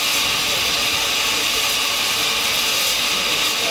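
Narrow-gauge steam locomotive letting off steam: a steady, even hiss with no exhaust beats.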